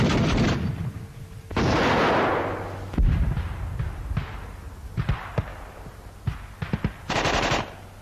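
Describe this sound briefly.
Gunfire on a newsreel soundtrack.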